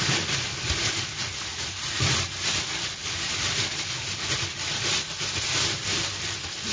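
Plastic roasting bag crinkling and rustling as it is twisted and knotted shut by hand, with vegetables shifting inside. One sharper crackle comes just under two seconds in.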